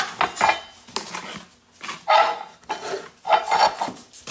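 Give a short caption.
Irregular scraping, rubbing and knocking of something being handled and moved about on a hard surface, in a few separate strokes.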